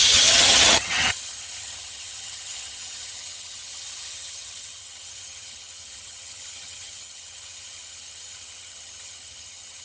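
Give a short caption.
Thermal Dynamics Cutmaster 60i X air plasma cutter cutting.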